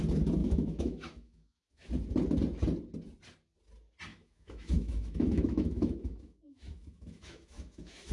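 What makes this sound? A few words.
dog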